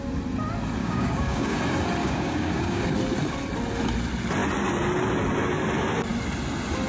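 Nissan Patrol's ZD30 turbo-diesel engine running as the 4WD drives through a muddy, water-filled rut, mixed with a dense rumble of tyres and mud.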